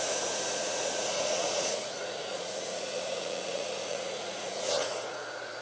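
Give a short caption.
Hair dryer blowing air onto wet alcohol ink on a linen panel, running steadily with a hum.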